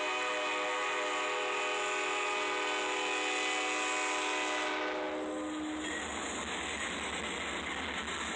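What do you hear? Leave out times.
Freight locomotive's air horn, several notes at once, sounding for a grade crossing: a long blast, a short one.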